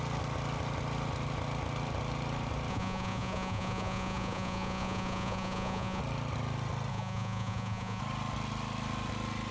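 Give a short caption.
IWATA SUE-152P engine compressor running. A Robin EY20 single-cylinder petrol engine belt-drives a single-cylinder compressor pump, with a fast, even, pulsing beat.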